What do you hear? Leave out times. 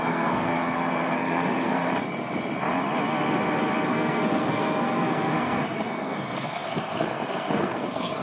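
A 66cc two-stroke bicycle engine running under load while the bike is ridden.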